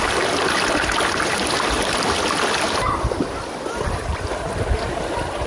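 Shallow river water rushing and splashing over rocks. About halfway through the hiss drops and the flow sounds softer.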